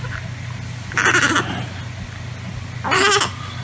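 A sleeping newborn baby gives a short, wavering, bleat-like squeak near the end, after a brief breathy sound about a second in. A low steady hum runs underneath.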